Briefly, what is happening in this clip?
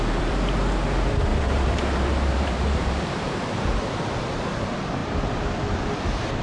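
Kookal waterfall's falling water rushing close by in a steady, even wash of noise.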